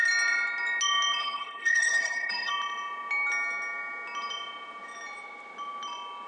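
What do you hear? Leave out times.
Wind chimes ringing: clusters of high, clear metallic notes of several pitches, struck at uneven times, each ringing on and overlapping the others.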